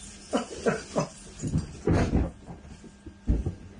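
A series of short animal calls, several in a row, with the loudest and fullest one about two seconds in.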